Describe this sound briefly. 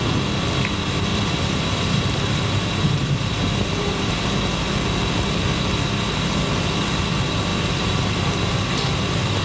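Steady hum and hiss from an old analog soundtrack, with several constant whining tones over an even noise and no break.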